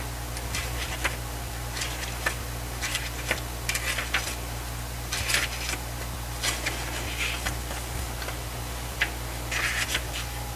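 Pages of a paper lyric booklet being turned by hand: brief soft rustles and flips every second or so, over a steady low hum.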